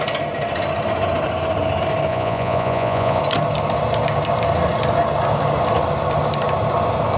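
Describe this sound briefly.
Milling machine spindle turning a thread-repair-kit drill as it cuts into a steel casting, fed slowly.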